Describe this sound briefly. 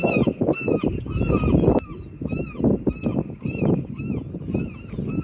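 Birds calling in a rapid series of short, high calls, thickest in the first two-thirds and thinning out after.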